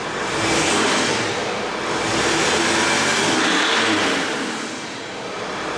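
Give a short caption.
2005 Mercedes E320 CDI turbo diesel inline-six heard at the tailpipe, free-revved in a few short blips. The first part is with the stock downpipe and catalytic converter.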